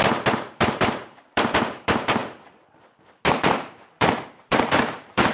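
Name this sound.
pistol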